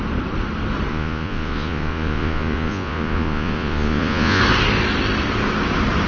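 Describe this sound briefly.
Motorcycle engine running as it is ridden through town traffic, its pitch shifting with the throttle, under steady wind and road noise.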